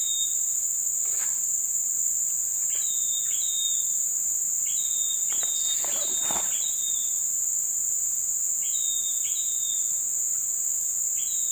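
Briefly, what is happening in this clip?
Loud, steady high-pitched drone of insects in riverside forest.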